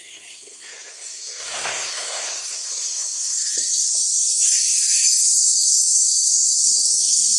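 Insects droning in forest: a high, steady hiss that swells from about one and a half seconds in and then holds loud.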